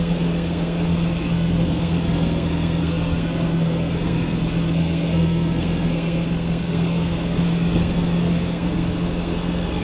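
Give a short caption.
Ikarus 280 bus's Rába D10 diesel engine and ZF 4HP 500 automatic gearbox running, heard from inside the passenger cabin.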